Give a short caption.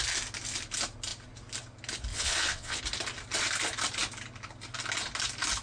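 A foil trading-card pack wrapper being torn open and crinkled in the hands.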